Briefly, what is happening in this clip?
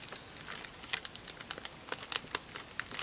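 Thin plastic laminating film crinkling and crackling as a utility knife cuts through it over a foam wing, with scattered sharp ticks.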